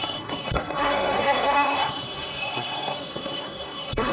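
A horn sounds one steady, loud blast lasting about a second, among fireworks going off: a sharp firecracker bang just before the blast and another near the end.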